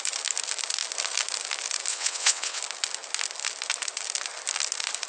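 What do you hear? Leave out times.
Wood campfire crackling: a steady, irregular run of sharp snaps and pops over a faint hiss.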